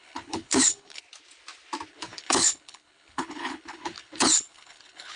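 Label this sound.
nail gun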